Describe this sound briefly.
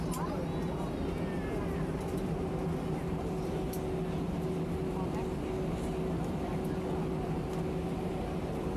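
Airbus A319 cabin noise while taxiing: the jet engines' steady hum and drone at taxi power, heard from inside the cabin.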